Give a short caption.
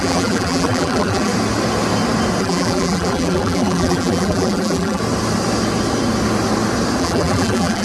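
Boeing 777-300's twin jet engines running at low taxi power as the airliner rolls slowly in to its stand: a steady, loud engine noise with a thin whine over it.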